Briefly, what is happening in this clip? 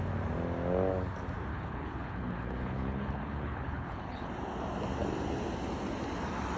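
Road traffic.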